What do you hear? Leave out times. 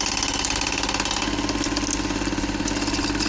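A Super 8 film projector running: a fast, even mechanical clatter over a steady hum.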